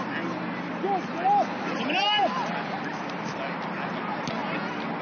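Shouts and calls from young soccer players and spectators across an open field over a steady outdoor hiss, the loudest a high-pitched shout near the middle. A single sharp knock about four and a half seconds in.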